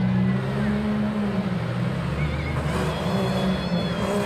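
Engines of trucks and SUVs racing on a dirt tough-truck course. The pitch rises and falls several times as the drivers accelerate and ease off.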